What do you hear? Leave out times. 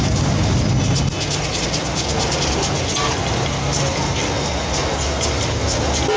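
Mutton keema simmering in a steel karahi, crackling and popping over a steady low rumble.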